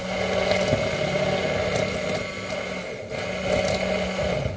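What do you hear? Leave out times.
Handheld immersion blender running in its tall plastic beaker, whirring through egg, vinegar, mustard and salt: the first mix of a mayonnaise base before any oil goes in. A single knock comes first.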